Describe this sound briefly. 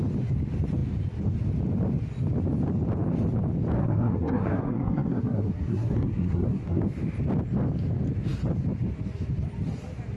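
Wind buffeting the microphone: a loud, uneven rumble that surges and dips irregularly throughout.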